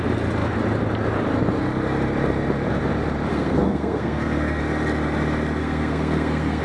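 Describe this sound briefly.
ATV engine running at a steady riding speed.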